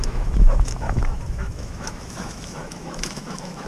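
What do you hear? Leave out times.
Footsteps on loose stone and brush against clothing while walking through rocky scrub. Irregular clicks and knocks.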